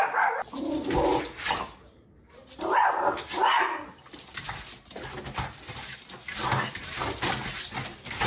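Small dog barking at a door's mail slot: one bark right at the start and two more about two and a half seconds in. After that comes a steady rustling with clicks as paper is pushed through the mail slot, with one louder click near the end.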